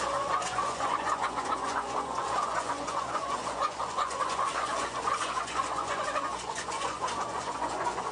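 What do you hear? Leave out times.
Many caged laying hens clucking and calling over one another in a continuous dense chatter, with a steady low hum underneath.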